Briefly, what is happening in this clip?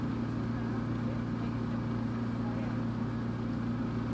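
A boat's engine running steadily under way, a constant low drone, with the wake's water rushing behind the stern.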